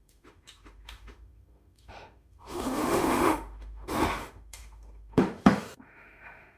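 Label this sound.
eating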